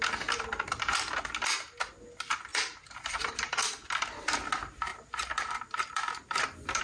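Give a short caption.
Irregular small clicks and taps of a diecast metal model pickup truck being handled, its plastic doors and parts clicking as they are moved and snapped shut.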